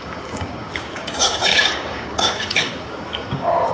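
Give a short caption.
Close-up eating sounds: wet mouthfuls of ramen noodles being chewed and slurped, with a few light clinks of metal forks on ceramic plates.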